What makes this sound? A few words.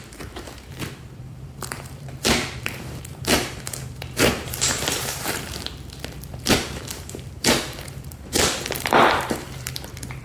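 slime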